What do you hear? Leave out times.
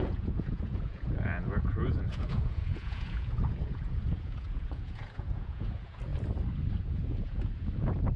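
Outrigger boat's engine running steadily.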